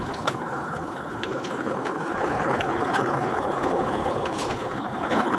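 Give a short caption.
Skateboard wheels rolling over a concrete skatepark surface in a steady grinding rumble, broken by a few sharp clacks of the board popping and landing.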